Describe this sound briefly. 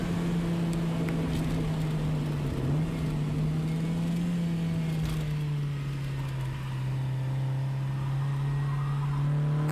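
Honda Civic's naturally aspirated, low-compression D16 SOHC four-cylinder engine heard from inside the car at track pace. Revs climb.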